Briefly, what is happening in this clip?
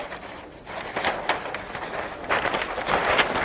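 Large sheet of thin Kitakata paper rustling and crackling irregularly as it is flexed and handled.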